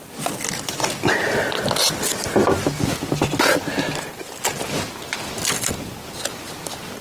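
Masking tape being handled on a painting board: a run of small taps, rubs and short scrapes as the tape is pressed down along the board's edge.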